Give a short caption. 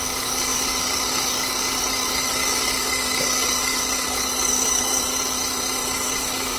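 Small electric suction pump running steadily, a constant hum with a high whine over it, drawing the dissolved residue out of an inkjet printer head's nozzles after a long soak in cleaning solution.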